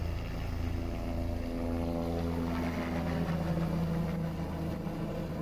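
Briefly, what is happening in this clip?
Helicopter running close by, its rotor and engine noise steady.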